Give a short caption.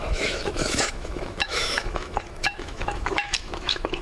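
Close-miked eating of spicy braised pork belly with rice: wet chewing and smacking, with many small clicks and clinks of utensils against a bowl.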